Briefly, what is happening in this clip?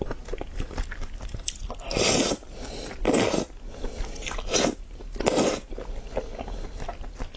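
Close-miked mukbang eating of black-bean-sauce noodles.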